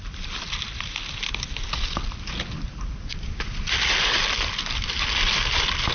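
Dry leaf litter and twigs rustling and crackling, with many small snaps and a louder rustle about three and a half seconds in.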